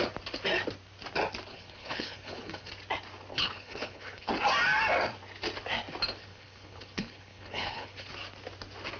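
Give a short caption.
Men grunting and breathing hard with effort.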